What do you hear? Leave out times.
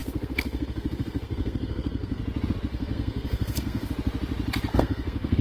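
Single-cylinder trail motorcycle engine running at low revs.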